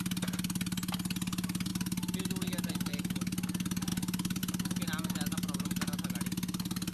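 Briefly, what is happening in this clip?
Datsun Go Plus's 1.2-litre three-cylinder petrol engine idling steadily, running now that its no-start fault has been fixed.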